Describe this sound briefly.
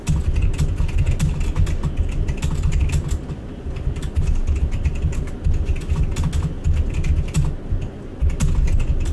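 Typing on a computer keyboard.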